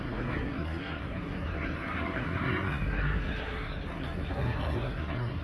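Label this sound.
engine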